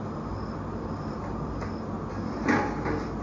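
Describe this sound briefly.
Eggs and egg trays being handled.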